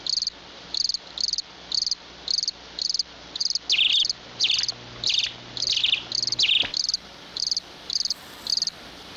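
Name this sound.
cricket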